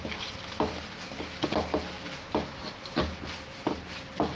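A plastic-gloved hand kneads a spiced chapli kabab mince mixture in a steel bowl. It makes irregular squishy slaps and knocks, a little under two a second.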